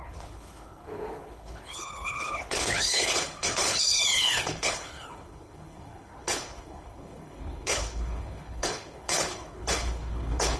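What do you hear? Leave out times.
Newborn kitten mewing.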